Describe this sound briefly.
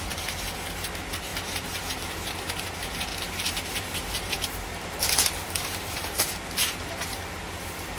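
Scissors cutting through brown pattern paper.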